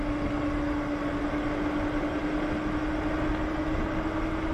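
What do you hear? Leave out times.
Electric bike's motor whining steadily while riding, its pitch rising slowly as the bike speeds up, over wind and tyre noise.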